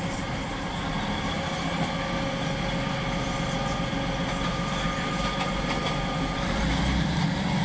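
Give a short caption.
Class 156 Super Sprinter diesel multiple unit heard from inside the carriage, its underfloor Cummins six-cylinder diesel engine running under power as the train accelerates.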